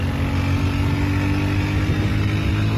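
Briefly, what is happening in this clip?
Hero Honda CD100's 100 cc single-cylinder four-stroke engine running steadily while pulling a cargo trolley loaded with about 900 kg of cement bags. The engine note swells and fades as the bike passes, with a few abrupt jumps in level.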